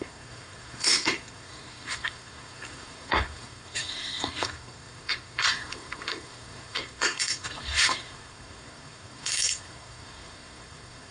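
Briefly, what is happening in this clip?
Click-type torque wrench tightening ARP head stud nuts, giving a sharp click each time a nut reaches the set torque: about five loud clicks spread irregularly, with quieter ratchet clicking and rattling between them as the wrench is reset and moved to the next stud.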